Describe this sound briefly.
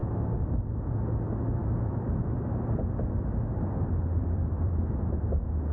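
Car driving at speed: steady road and wind rumble with a low drone from the tyres and engine.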